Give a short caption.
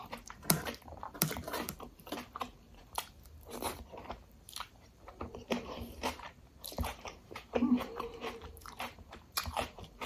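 Close-up chewing and crunching of kadhi chawal with raw onion, eaten by hand: irregular sharp crunches and wet mouth clicks.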